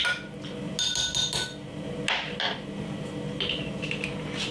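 Metal spoon stirring in a tall drinking glass and clinking against its sides, with one ringing clink about half a second in, then a few lighter knocks.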